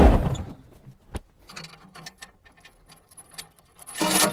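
A steady engine hum stops about half a second in, leaving near silence with a few faint clicks. About four seconds in comes a short spell of rustle and metallic clicking.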